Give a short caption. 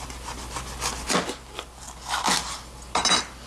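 A large kitchen knife cuts bell peppers on a plastic cutting board. It gives sharp, irregular knocks against the board and crisp cuts through the pepper, in short clusters with pauses between.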